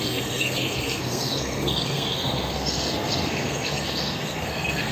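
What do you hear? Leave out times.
Many short, high-pitched bird chirps over a steady background hiss.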